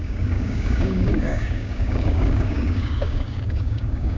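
Steady low rumble of wind buffeting a bike-mounted action camera's microphone, mixed with fat bicycle tyres rolling over a dirt singletrack.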